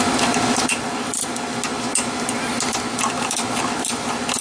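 Small steel wrench and pinion shaft lock bolt clicking and clinking against the differential carrier as the bolt is worked in by hand: many short, irregular metallic clicks.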